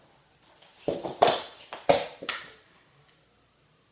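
A quick run of about five loud knocks or bangs starting about a second in and ending within two seconds, the second and fourth the loudest.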